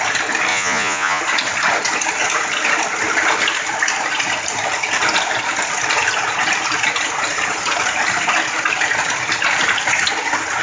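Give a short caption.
Steady rain on a tin roof, with runoff pouring off the roof edge in a continuous gushing stream.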